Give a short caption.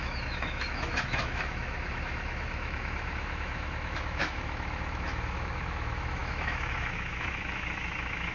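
JCB 3DX backhoe loader's diesel engine running steadily while the backhoe arm works, with a few short knocks.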